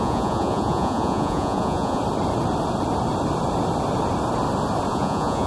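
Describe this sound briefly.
Steady, loud rush of a whitewater cascade: a mountain river in heavy flow pouring over boulders close by.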